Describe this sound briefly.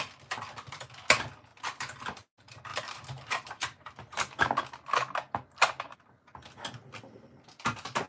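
Hard plastic parts of a Buzz Lightyear action figure clicking and knocking as gloved hands handle it and press it together, in an irregular string of sharp clicks.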